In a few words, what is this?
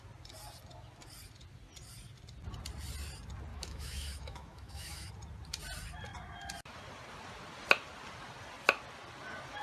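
rooster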